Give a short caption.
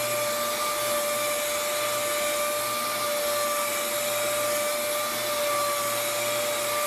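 Air-powered random orbital sander running steadily with a high whine over a hiss of air, sanding a fiberglass truck cap with a 600-grit disc to prepare it for paint.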